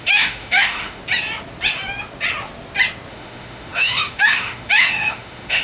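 Yorkshire terrier puppy yapping in short, high-pitched barks, about two a second, with a pause of about a second midway and louder barks after it.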